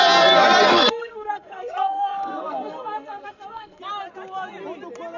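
Loud crowd of football fans, many voices at once, cut off abruptly about half a second in; then several people talking at once close by.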